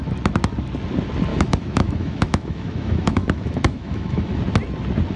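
Fireworks display: aerial shells bursting in a rapid, irregular string of about a dozen sharp bangs over a continuous rumble and crackle.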